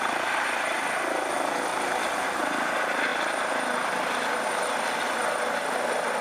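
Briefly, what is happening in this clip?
Medical trauma helicopter's turbine engines and rotor running loud and steady as it lifts off, with a thin high turbine whine over the rotor noise.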